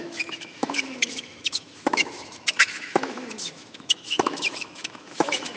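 Tennis rally: rackets striking the ball six times, about once a second, alternating between the two players. Thin shoe squeaks on the hard court come between the shots.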